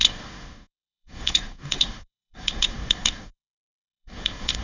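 Clockwork clicking of a wind-up doll's key and mechanism: four short groups of two to four sharp clicks, each separated by about half a second of silence.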